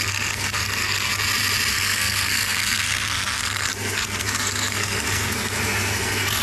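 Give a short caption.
Belt sander running steadily with a low motor hum, as the corner of an aluminium plate is ground against the sanding belt to round it off.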